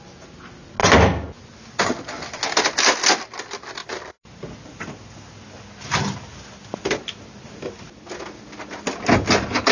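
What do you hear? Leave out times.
Knocking and banging on a closed wooden door, in several short bouts of sharp knocks with pauses between them.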